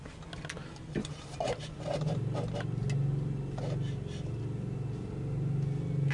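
Light clicks and knocks of a plastic LED lamp housing being picked up and handled, over a steady low hum.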